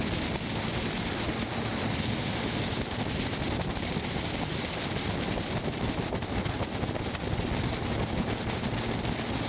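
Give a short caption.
Race car driving at speed on a circuit, heard through a camera mounted on its bonnet: steady rushing wind on the microphone, with the engine running under load beneath it.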